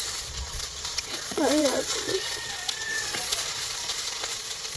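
Meat on metal skewers sizzling faintly over glowing charcoal, with light crackles. A short vocal sound comes about one and a half seconds in.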